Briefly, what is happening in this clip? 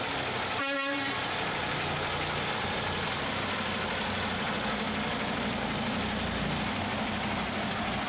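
Kenworth semi-truck's diesel engine running steadily as the tractor pulls out of the shop bay, after a roadside lighting fault was traced to a fuse.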